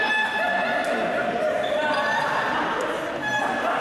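Overlapping shouts and calls from a group of players, with a ball bouncing on the court floor, echoing in a large sports hall.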